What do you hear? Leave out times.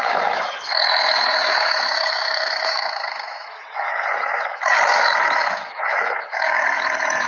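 Tiger growling and roaring in a run of long, harsh calls broken by short pauses, with little deep bass.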